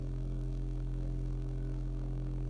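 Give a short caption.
Very loud deep bass note from four Skar DDX 15-inch subwoofers inside the Jeep's cabin.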